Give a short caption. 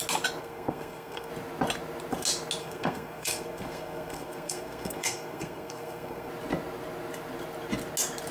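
Steel slip-joint pliers clicking and clinking against the metal housing of a small water pressure gauge held in a bench vise as they grip and twist it. There are about fifteen sharp metallic clicks at irregular intervals, some in quick pairs, over a faint steady hum.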